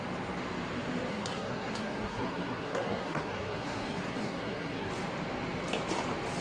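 Marinated poultry pieces being handled and laid into a stainless steel hotel pan, with wet squishing and a few light clicks against the steel, the sharpest about three seconds in and more near the end, over a steady background hum.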